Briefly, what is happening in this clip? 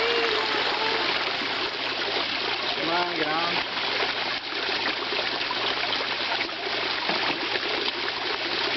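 Steady running, splashing water at a koi pond.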